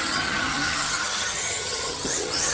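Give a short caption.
Radio-controlled dirt oval race cars running laps on a clay track, their motors whining high and rising and falling in pitch as the cars speed up and slow down for the turns.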